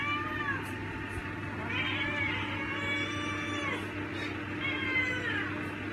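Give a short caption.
Domestic cat meowing over and over for food.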